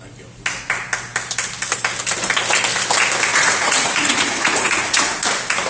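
Audience applauding. The clapping starts about half a second in, builds to a dense round and begins to thin out near the end.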